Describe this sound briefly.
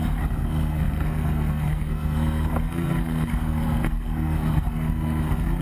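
RC racing boat's motor running hard, heard from a microphone on board over the rush of water and wind, its pitch dipping and rising several times as the boat works through the course.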